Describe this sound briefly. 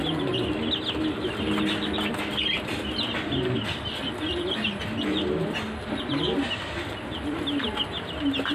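A brood of young Sonali chicks peeping constantly, many short high peeps overlapping one another.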